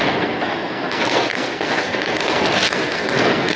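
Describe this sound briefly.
Many fireworks going off at once: a continuous din of bangs and crackling from rockets, shells and fountains.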